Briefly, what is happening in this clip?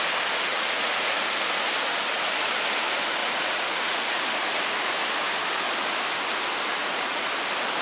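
River rapids rushing through a narrow rock channel.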